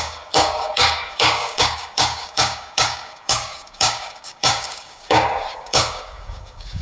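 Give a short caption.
Repeated sharp blows of a hand tool on wood, each with a short ringing tail.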